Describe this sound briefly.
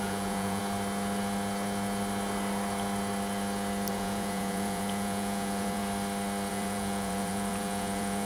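A steady electrical hum: one low buzzing tone with a stack of overtones, unchanging in pitch and level.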